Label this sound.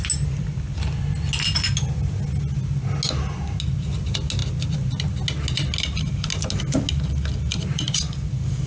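hand tools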